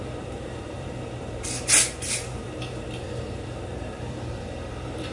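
Aerosol lace adhesive spray can hissing in a burst about half a second long a little over a second in, then a second short burst just after, over a steady low hum.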